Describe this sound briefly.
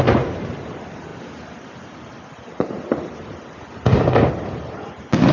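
Aerial fireworks shells bursting at irregular intervals, each sharp bang trailing off in a long rolling rumble.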